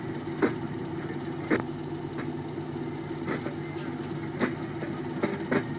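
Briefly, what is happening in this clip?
A steady low mechanical hum with scattered sharp clicks and knocks.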